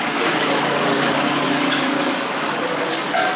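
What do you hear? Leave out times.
Jalebi batter frying in a large kadhai of hot oil with a steady sizzle. A metal slotted ladle clinks against the pan now and then.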